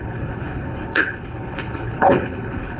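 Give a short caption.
Hand snips cutting a gasket that is too small to fit, trimming it to size.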